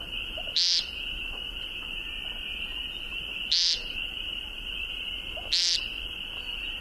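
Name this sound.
woodcock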